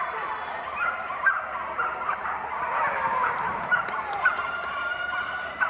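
Several flyball dogs barking and yipping, many short sharp barks in quick succession, while their handlers hold them back before their run.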